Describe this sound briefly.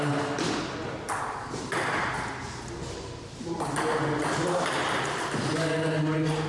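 Table tennis ball being struck by rubber-faced bats and bouncing on the table in rallies, a string of sharp light pings and clicks.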